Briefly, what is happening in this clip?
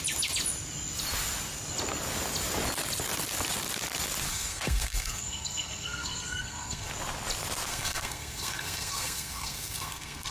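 Jungle ambience with bird calls and a faint steady high insect-like tone.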